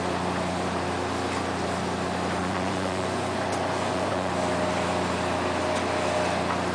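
Steady low drone of a diesel engine running at constant idle, a hum that holds unchanged throughout, as from a moored fishing boat's engine or generator.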